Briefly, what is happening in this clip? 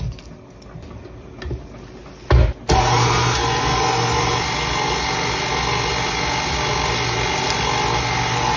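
Kitchen handling sounds: scattered clinks and knocks of pots, a colander and utensils.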